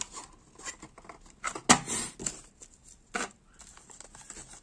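Small plastic packaging being handled: a clear plastic bag crinkling and a plastic box clicking as fingerboard trucks are taken out. A sharp snap about two seconds in is the loudest sound, with a second click near three and a half seconds.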